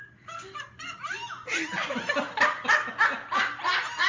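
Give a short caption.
Women laughing.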